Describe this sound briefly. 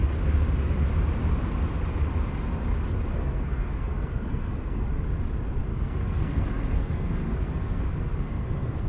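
Steady city traffic rumble, a low even noise with no single vehicle standing out.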